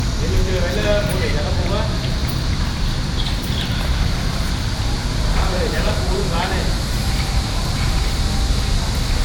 At the entrance to the mall, Cicadas, Traffic sound, trolley, Phone sound